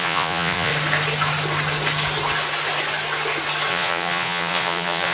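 Water moving and trickling in a tub around a fish held in the hands, over a steady low hum.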